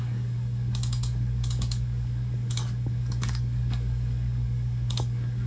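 A steady low hum with a few faint, scattered clicks, some in quick little clusters.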